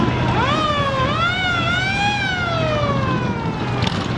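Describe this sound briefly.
Fire engine siren sounding, rising and falling in wails.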